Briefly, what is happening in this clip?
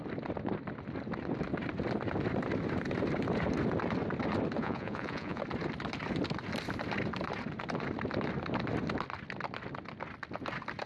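Hoofbeats of two horses running fast on a hard track, heard from the saddle of one of them: a dense, continuous drumming of hooves with rushing noise underneath.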